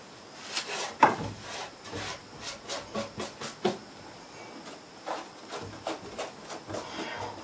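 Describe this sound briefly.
Lumber being handled and worked into place against a concrete-block foundation: irregular wooden knocks, scrapes and rubbing.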